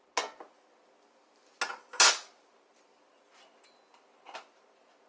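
Frying pan and spatula knocking on a glass-top electric stove as they are handled: two sharp knocks about half a second in, a louder pair around two seconds in, and a faint knock near the end.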